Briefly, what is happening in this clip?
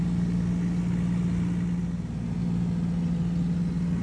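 Light propeller aircraft's engine running steadily, heard from inside the cabin as an even, constant-pitched drone.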